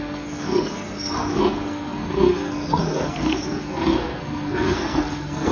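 Crated sows in a pig barn grunting repeatedly, a short call every second or so, over a steady hum.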